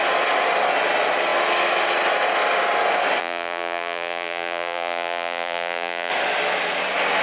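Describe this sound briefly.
Bobcat S130 skid-steer loader's diesel engine running steadily at high revs as the machine manoeuvres.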